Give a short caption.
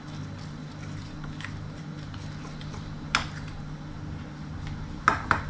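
Metal spoon stirring thick gram-flour batter in a ceramic bowl to break up the lumps, clinking against the bowl.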